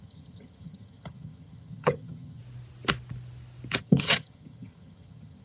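Hand squishing and kneading a lump of stiff, clay-like slime, giving a handful of short squelching pops and clicks, the loudest about four seconds in, over a faint steady low hum.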